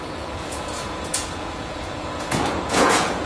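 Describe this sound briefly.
HVAC duct lock forming machine running with a steady hum while a galvanized steel sheet feeds through its rollers to form the lock seam along its edge.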